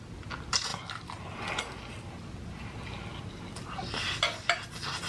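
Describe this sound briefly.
Eating utensils clicking and scraping against a bowl of ramen noodles while they are picked up and eaten.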